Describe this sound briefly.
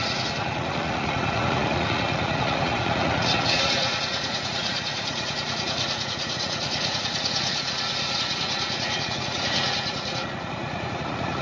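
Engine of a homemade circular sawmill running steadily while the large circular blade rips mahogany into boards, the cutting hiss swelling during several passes through the wood.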